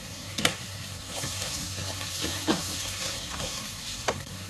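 Wooden spoon stirring and scraping potato cubes and onions frying in oil in a non-stick pan, with a light sizzle and a few sharp knocks of the spoon against the pan, over a steady low hum.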